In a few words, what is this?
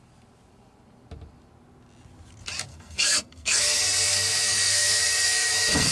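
drill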